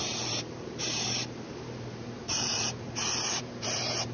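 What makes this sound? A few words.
aerosol can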